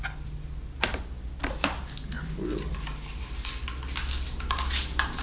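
Light clicks and taps of a plastic spoon scooping ground feed out of a plastic container and against a plastic tub on a kitchen scale, over a steady low hum.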